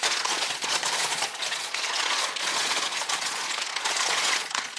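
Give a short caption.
Paper bag crinkling and rustling continuously as hands fold and press it, close and loud.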